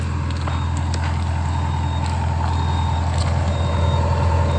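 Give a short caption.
Sumitomo SH120 long-arm excavator's diesel engine idling steadily, slowly getting louder.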